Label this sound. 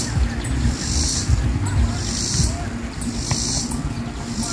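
insect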